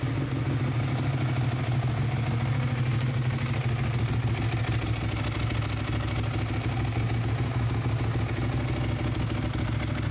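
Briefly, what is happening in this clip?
Ducati 1198's 90-degree L-twin engine idling steadily through a Termignoni carbon exhaust.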